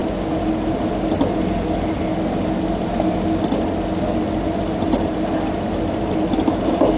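A handful of faint computer mouse clicks, some in quick pairs, over a low steady hum.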